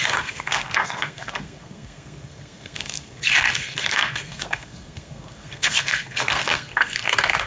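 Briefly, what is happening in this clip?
Pages of a large glossy hardback book being handled and turned, the paper rustling and crinkling in several separate bursts.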